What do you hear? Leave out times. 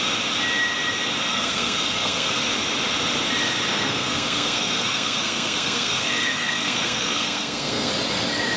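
Mazak Megaturn vertical turning center running through a pallet change, a steady machine hiss and hum as the pallet carrying the chuck shuttles into the machine.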